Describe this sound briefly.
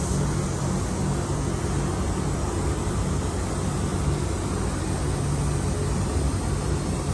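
Gravity-feed paint spray gun hissing steadily as it sprays sealer onto a truck cab, over a steady low hum of the paint booth's air handling.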